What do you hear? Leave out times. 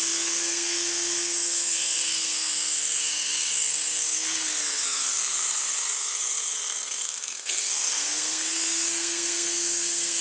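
Handheld angle grinder running at full speed while grinding a small PVC elbow fitting.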